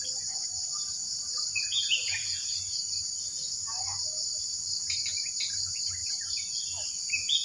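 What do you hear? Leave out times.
Wild birds chirping and calling back and forth in short phrases over a steady, high-pitched insect drone.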